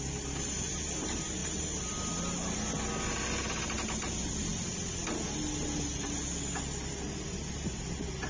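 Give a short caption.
Steady machinery noise from the tire-changing setup: a low engine hum under a strong, steady high hiss.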